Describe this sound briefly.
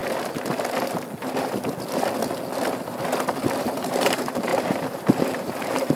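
Downhill mountain bike rolling fast over a rough dirt trail: tyres crunching over dirt and rocks, with a steady run of knocks and rattles from the bike.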